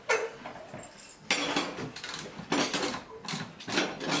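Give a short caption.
Clamps and metal fittings clicking, clanking and knocking irregularly as a steamed ash chair leg is forced around a bending form and clamped down.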